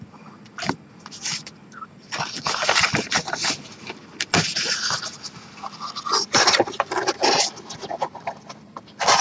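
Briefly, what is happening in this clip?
Pink cardstock rustling and scraping as its scored flaps are folded up and pressed into a box shape, in irregular bursts of crinkling.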